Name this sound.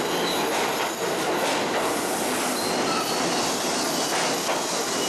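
subway train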